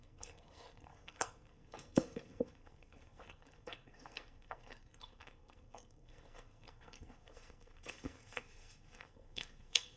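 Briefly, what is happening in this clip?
A person chewing and eating rice cakes coated in black bean sauce: soft, irregular mouth clicks and smacks, with a few louder ones scattered through.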